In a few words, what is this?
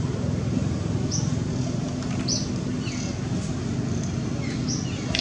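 chirps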